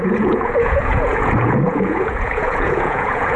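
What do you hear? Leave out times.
Swimming-pool water heard underwater: steady muffled rushing and gurgling of water and air bubbles from a snorkeller swimming by.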